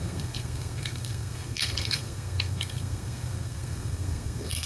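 A few faint, scattered clicks as a small handheld flashlight is handled, the loudest pair about two seconds in.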